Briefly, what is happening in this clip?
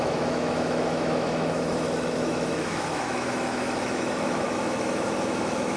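Diamond DA20 Eclipse's four-cylinder piston engine and propeller, heard from inside the cockpit, running in a loud steady drone through the takeoff roll and climb-out.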